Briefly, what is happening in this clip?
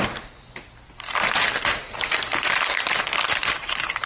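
Plastic packaging crinkling and rustling in irregular bursts as a replacement rear wiper blade is unwrapped from bubble wrap and a clear plastic bag.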